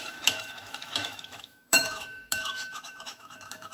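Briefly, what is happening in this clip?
Metal spoon stirring yeast, sugar and water in a glass bowl.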